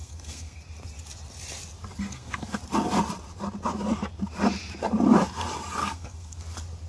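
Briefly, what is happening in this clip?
Bare hands pressing, patting and smearing wet mortar between stacked stones: soft, wet patting and scraping sounds.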